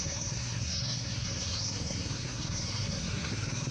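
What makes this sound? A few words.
motor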